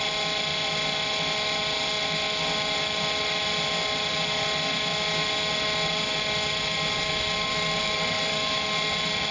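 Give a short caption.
Homemade gas turbine running at a steady speed: a constant high whine with several held tones over a rushing noise. It is turning its nylon reduction gears with no generator load attached.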